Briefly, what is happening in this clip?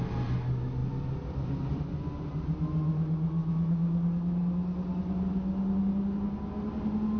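EN57AL-3007 electric multiple unit starting off, heard from inside the passenger car. First a steady hum and rumble while it stands.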